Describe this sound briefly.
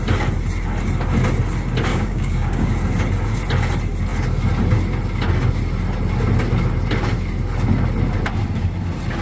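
New Holland 67 Hayliner square baler running off an LS tractor, its plunger knocking in a steady, even rhythm as hay is fed through, over the tractor's steady diesel engine.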